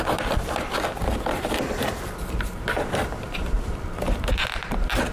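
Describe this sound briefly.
Plastic trim pry tool scraping and clicking against the plastic interior mirror cover of a BMW F10 front door, with many irregular small snaps and ticks as the cover is pried loose.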